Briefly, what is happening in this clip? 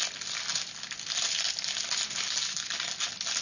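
Thin clear plastic wrapper of a small mochi squishy crinkling as fingers work at it to open it.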